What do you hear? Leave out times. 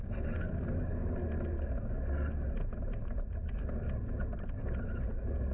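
Polaris Sportsman 800 ATV's twin-cylinder engine running steadily as it rides along a dirt trail, with a heavy low drone.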